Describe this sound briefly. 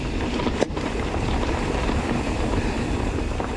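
Continuous rumble and rattle of an electric mountain bike (Cube Stereo Hybrid 160) rolling fast over a rough dirt trail, with many small sharp clicks from the bike jolting over bumps.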